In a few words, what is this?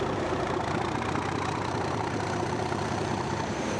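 diesel locomotive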